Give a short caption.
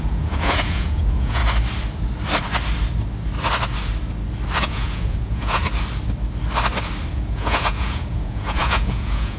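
A knife slicing thin layers off a block of kinetic sand on a wooden board.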